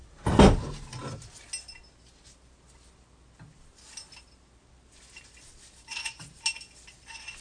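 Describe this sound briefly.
Metal vise parts clinking and knocking as a rusty cast-iron bench vise is taken apart by hand.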